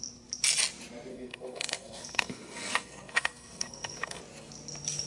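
Kinkajous scrambling about on stairs and a stair railing: an irregular run of sharp clicks and taps from their claws, with short scuffing rustles. The loudest scuffs come about half a second in and again around two and a half seconds in.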